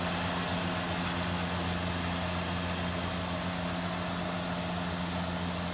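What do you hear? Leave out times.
Kubota combine harvester's diesel engine running with a steady low hum.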